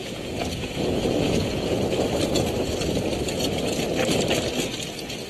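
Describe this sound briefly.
Mountain bike rolling down a dirt trail covered in dry leaves.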